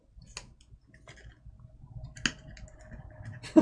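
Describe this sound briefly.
Trading cards being handled and flipped through: scattered light clicks and taps of card edges and plastic.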